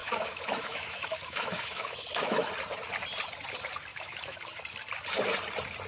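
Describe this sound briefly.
Live pond fish thrashing in a crowded net in shallow water.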